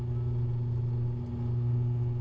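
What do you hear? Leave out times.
Cabin noise of an ATR 42-600's Pratt & Whitney PW127 turboprops at takeoff power, heard inside the cabin beside the engine: a loud, steady propeller drone with a deep hum and higher steady tones above it through the takeoff and climb.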